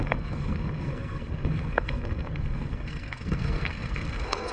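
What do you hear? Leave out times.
Low rumble of wind and vibration on a camera moving along a dirt trail.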